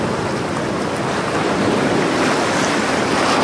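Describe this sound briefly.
Ocean surf breaking on a sandy beach.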